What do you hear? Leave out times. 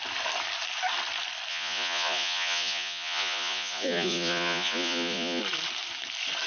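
Chopped buffalo meat and tomatoes frying in hot oil in a karahi, sizzling steadily while a metal spatula stirs and scrapes the pan, with frequent small clicks of the spatula against the metal.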